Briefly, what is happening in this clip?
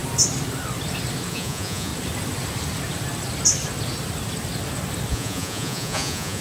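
Outdoor ambience on a pond bank: a faint, steady, high insect hum over a low background hush.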